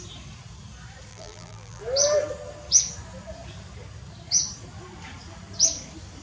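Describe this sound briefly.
Bird chirping.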